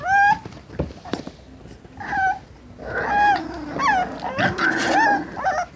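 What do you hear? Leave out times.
Several five-week-old puppies whining and yelping in short, high, wavering cries.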